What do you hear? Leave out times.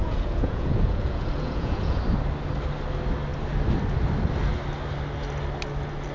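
Wind buffeting the microphone of a bike-mounted camera while cycling, a steady low rumble mixed with the ride's road noise.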